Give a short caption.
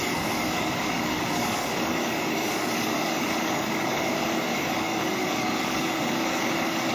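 JCB 3DX backhoe loader's diesel engine running steadily under load as the backhoe arm digs and moves soil, a constant hum with a strong steady tone.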